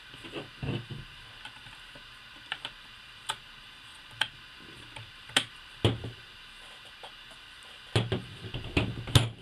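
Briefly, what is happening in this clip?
Plastic forearm and body of a Daisy Powerline 880 air rifle being handled and fitted together: scattered, irregular knocks and clicks of plastic on plastic and against the tabletop.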